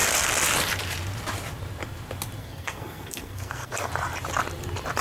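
Paper sandwich wrapper crumpled in the hands for about a second and a half, then close-up chewing and biting with small crisp clicks.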